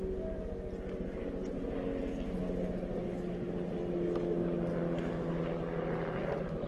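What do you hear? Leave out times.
A steady engine drone.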